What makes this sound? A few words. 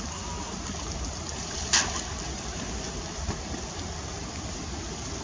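water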